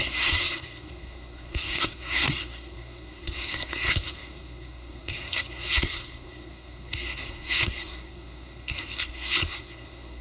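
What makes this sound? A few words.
card pack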